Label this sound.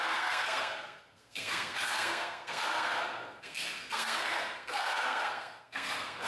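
trowel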